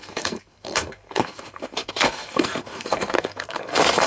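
Cardboard toy box being unpacked: a scissor blade slits the tape seal with sharp clicks and scrapes, then the clear plastic packaging crackles and crinkles as it is slid out of the box, loudest near the end.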